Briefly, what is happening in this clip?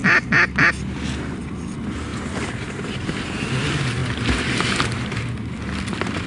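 Mallard quacking: a few quick short clucks.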